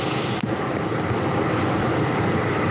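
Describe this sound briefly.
Kitchen extractor fan running with a steady loud whoosh and a faint hum in it.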